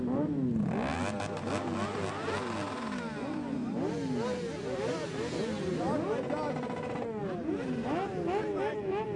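Several motorcycle engines, mostly sportbikes, being revved in quick repeated blips, their pitches rising and falling and overlapping. Near the end one engine holds a steady high rev.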